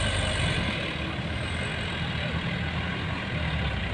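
Diesel engine of a loaded six-wheel coal dump truck running as the truck drives away, a steady low rumble, with an excavator's engine running alongside.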